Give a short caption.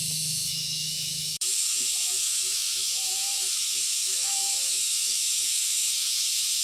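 Outdoor ambience: a steady high-pitched hiss.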